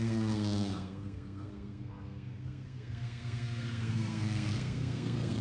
Silverstone Circuit, Towcester, UK - british motorcycle grand prix 2019 ... moto three ... fp1 ...
british motorcycle grand prix 2019 ... moto three ... free practice one ... inside maggotts ... some commentary ... lavalier mics clipped to bag ... background noise ... the disco in the entertainment zone ..?
England, UK, 23 August 2019